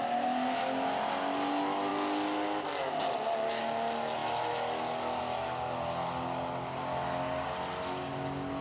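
Two drag cars, a modified Valiant VG Pacer with a 265 six and an LS V8 Holden Commodore, at full throttle down the strip, engine pitch climbing with a gear change about two and a half seconds in. The sound fades slowly as the cars pull away.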